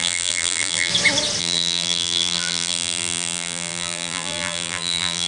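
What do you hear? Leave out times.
Wild turkey gobbling several times, with small birds chirping and brush rustling in between.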